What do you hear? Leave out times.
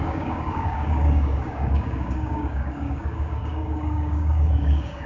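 Hino AK8 bus's six-cylinder diesel engine running under way, a deep, continuous sound that swells and eases a few times.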